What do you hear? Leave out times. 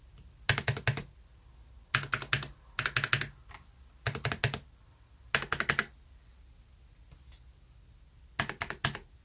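Stabilized long keys on a hand-wired split mechanical keyboard in an acrylic case, fitted with ZealPC transparent stabilizers, pressed and released again and again. They make short groups of sharp clacks with brief pauses between, as the stabilizers are tested.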